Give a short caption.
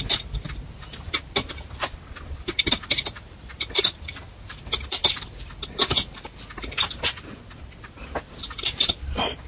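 Adjustable wrench being fitted and worked on the top cap of a RockShox Duke-C suspension fork to loosen it.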